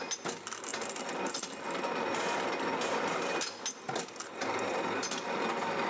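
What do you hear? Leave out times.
Factory machine cutting steel rods into short pieces: a continuous mechanical clatter full of rapid, irregular metallic clicks and knocks over a steady machine whine.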